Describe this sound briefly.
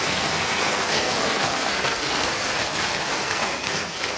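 Congregation applauding.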